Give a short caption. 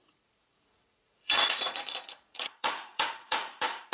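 Hammer blows on a small round steel plug held in locking pliers.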